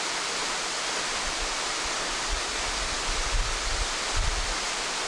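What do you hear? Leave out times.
Waterfall pouring down a rock face into a pool: a steady hiss of falling water.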